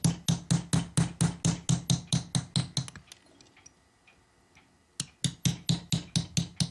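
Small hammer tapping a chisel against a thin copper plate in quick, even strokes, about four a second, raising the edge of a carved cavity for metal inlay. The tapping stops for about two seconds midway, then resumes.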